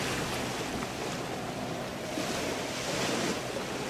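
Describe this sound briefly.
Sea surf washing onto a sandy beach: a steady hiss of waves that swells and eases slowly.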